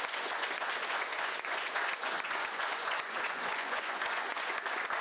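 An audience applauding steadily with many hands clapping.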